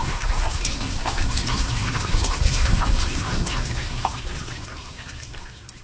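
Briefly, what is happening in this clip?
Water trickling and dripping.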